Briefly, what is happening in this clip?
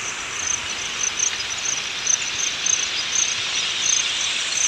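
Insects, crickets by their sound, chirping in open grassland.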